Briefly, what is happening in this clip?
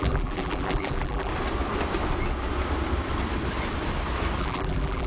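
Freight cars of a passing train rolling over jointed rail: a steady rumble with the clickety-clack of wheels striking the rail joints. Tank cars pass first.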